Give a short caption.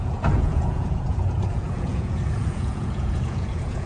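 Twin outboard motors running with a steady low rumble while the boat is maneuvered.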